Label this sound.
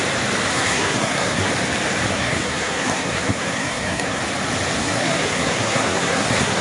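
ocean waves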